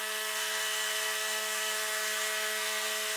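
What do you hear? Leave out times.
Mighty Mite band sawmill running under load, its engine holding a steady pitch as the band blade cuts lengthwise through a Sitka spruce log.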